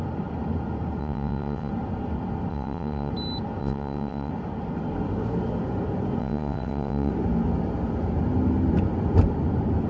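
Steady road and engine noise of a moving car, with a brief high beep about three and a half seconds in.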